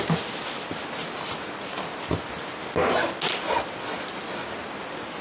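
Handling noises from an embroidery frame and its canvas: a few scattered light taps, then a sharp knock about two and a half seconds in followed by two or three smaller knocks as the frame is picked up and tilted.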